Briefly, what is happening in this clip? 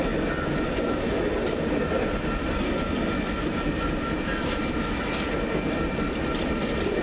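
Empty coal train's open-top coal cars rolling past at speed: a steady rumble and rattle of steel wheels on rail, with a thin high squeal from the wheels held throughout.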